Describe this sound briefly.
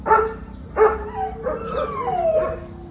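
A dog barking in short, sharp single barks, about six of them.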